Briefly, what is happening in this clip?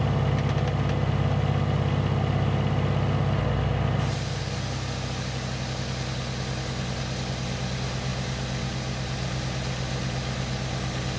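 Excavator-mounted hydraulic rock drill (a self-contained attachment drill) running with its carrier's engine: a loud, steady machine noise.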